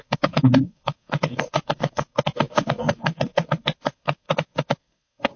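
Typing on a computer keyboard: a fast run of light key taps for about five seconds, stopping shortly before the end, then two more taps.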